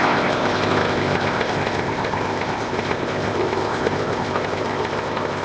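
Steady engine-like running noise: an even hiss across the range over a low, unchanging hum.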